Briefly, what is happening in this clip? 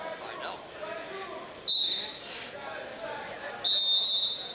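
Wrestling shoes squeaking on the mat in short, high chirps several times as the wrestlers move and hand-fight, over indistinct voices echoing in a large gym.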